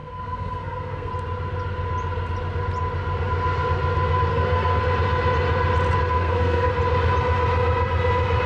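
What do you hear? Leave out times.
Two diesel-electric locomotives hauling a loaded iron-ore train at speed.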